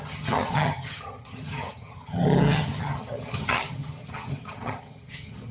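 Two young Dogo Argentinos play-fighting, with dog growls and barks amid scuffling; the loudest, a low-pitched one, comes about two seconds in.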